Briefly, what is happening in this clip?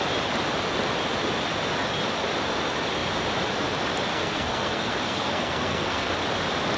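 River water rushing steadily over rocks, an even unbroken hiss.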